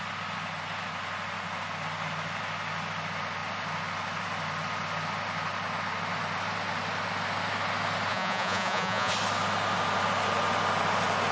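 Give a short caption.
Scania V8 diesel in a converted Steiger Cougar tractor running steadily under load while pulling a cultivator. It grows louder as the tractor comes close, holds for a while.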